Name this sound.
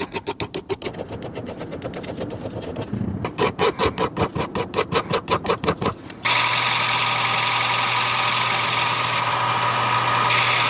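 metal file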